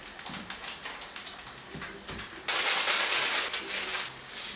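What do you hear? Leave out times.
Kitchen cooking sounds.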